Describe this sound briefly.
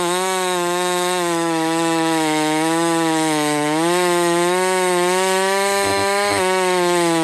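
Stihl MS660 chainsaw's single-cylinder two-stroke engine running at high revs on its test run after a top-end rebuild with new piston rings. It holds a steady high pitch with a few brief dips and wobbles.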